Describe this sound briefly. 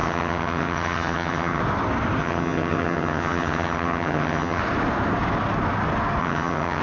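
Jet airliner engines running.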